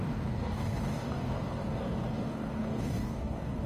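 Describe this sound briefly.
Express train running, heard from an open coach door.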